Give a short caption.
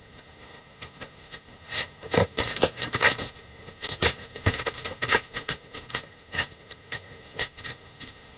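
Hands handling a cardboard retail box for a computer mouse: scattered taps, knocks and scrapes with short pauses between them.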